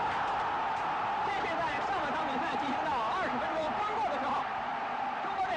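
Home stadium crowd cheering a goal: a steady, dense roar of many voices shouting at once.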